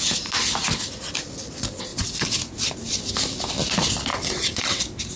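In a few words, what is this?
paper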